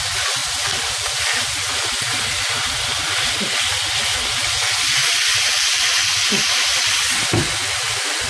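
Minced meat frying hard in ghee in a non-stick pan on high heat: a steady sizzle, a little louder about halfway through, as it is stirred and broken up with a silicone spatula.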